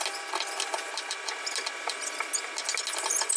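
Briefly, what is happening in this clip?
Light clicking and clattering of small hard objects being handled, coming thick and fast in places, over a steady faint hum.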